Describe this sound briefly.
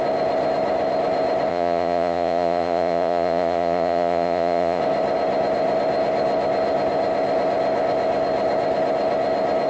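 EMD 710-series V12 two-stroke diesel engine of a Class 66 locomotive idling, heard from inside the engine room: a loud, steady drone that does not change.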